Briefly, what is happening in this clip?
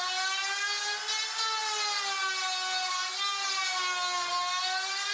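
Trimmer router with a straight cutter taking a first, half-depth pass (about 4 mm of an 8 mm rebate) through the chipboard side of a melamine-faced kitchen carcass: a high motor whine whose pitch wavers as the bit cuts.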